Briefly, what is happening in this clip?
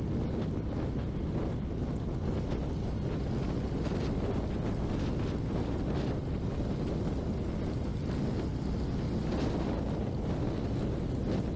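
Wind buffeting the microphone over a motorcycle riding at steady highway speed: a constant low rumble that does not change.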